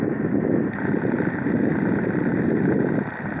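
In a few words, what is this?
jet engine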